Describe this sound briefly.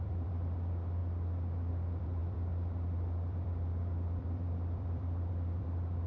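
Steady, loud propeller and engine drone inside the cabin of a Cessna Caravan single-engine turboprop in flight.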